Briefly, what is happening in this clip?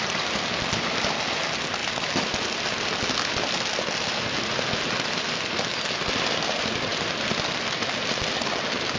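Firecrackers and fireworks going off by the thousands across a city: countless sharp pops and crackles merging into one dense, unbroken din.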